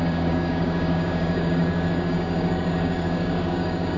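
A steady, low mechanical drone with an even hum, unchanging throughout.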